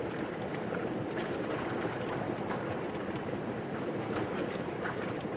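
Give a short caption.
Steady rush of water pouring down a dam's fish ladder of concrete pools.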